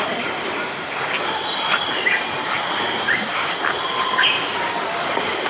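Tropical morning ambience: a steady drone of insects with several short bird chirps scattered through it, and one sharp click shortly before the end.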